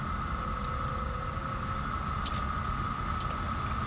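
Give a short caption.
Car driving on a rough road, heard from inside the cabin: a steady rumble of engine and road noise, with a steady high whine running through it.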